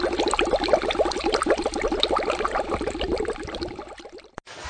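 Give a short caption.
Bubbling liquid.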